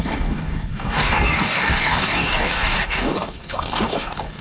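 Small waves lapping and sloshing right at the camera, held just above the bay's surface, with a low wind rumble on the microphone. It dips quieter for a moment near the end.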